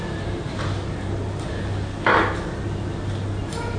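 A small glass medicine vial is handled and knocks once sharply against the tray about halfway through, with a fainter click near the end, over a low steady hum.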